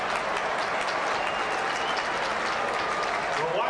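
Large stadium crowd applauding, a steady dense wash of clapping. Near the end a man's voice begins over the public-address system.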